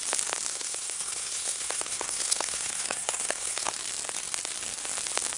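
Stick (shielded metal arc) welding on steel: the arc gives a steady crackling hiss with frequent, irregular sharp pops.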